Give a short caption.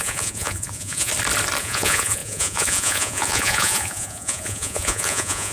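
Wet, gritty sand chunks crushed and crumbling between hands, with crackling grit and the splash and patter of pieces and grains dropping into a basin of water. It comes in bursts with a few short lulls.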